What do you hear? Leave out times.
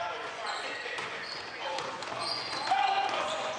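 Basketball game play on a hardwood gym floor: sneakers squeaking in short high chirps, a basketball being dribbled, and players' voices calling out, all echoing in a large gym.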